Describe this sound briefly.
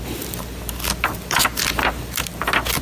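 Pages of a roughly 120-year-old book being leafed through by hand.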